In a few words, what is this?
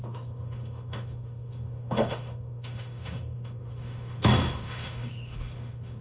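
door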